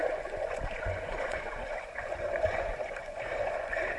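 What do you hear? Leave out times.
Muffled underwater sound of sea water around a submerged camera.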